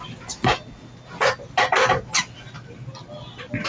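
A handful of short, irregular clicks and taps, spaced unevenly, with quiet gaps between them.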